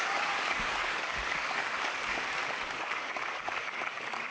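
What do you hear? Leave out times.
Audience applauding.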